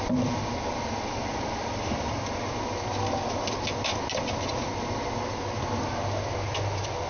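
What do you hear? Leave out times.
Kittens moving and playing about a wooden cubby and cat bed in a cage.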